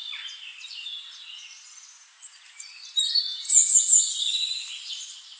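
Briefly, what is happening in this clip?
Songbirds singing.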